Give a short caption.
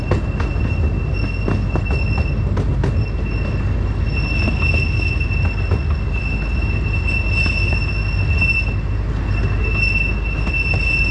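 Small park railroad train rolling on its track with a steady low rumble and clicks from the rail joints.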